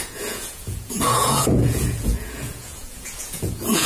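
A man breathing hard from exercise exertion, with three forceful exhalations or gasps about a second or two apart.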